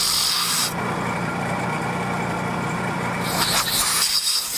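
Milling machine spindle running a 1/2 inch drill bit through stacked aluminum plates, a steady motor hum under a high, harsh cutting noise that is loudest for the first second and rises again briefly about three and a half seconds in.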